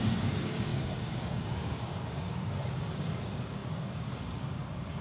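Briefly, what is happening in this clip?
Four-turbine jet pulling tractor running at full power: a loud roar with a steady high whine over it, slowly fading as it pulls away down the track.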